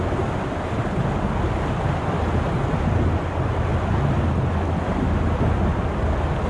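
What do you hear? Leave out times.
Steady rush of the sea with wind buffeting the microphone and a heavy low rumble.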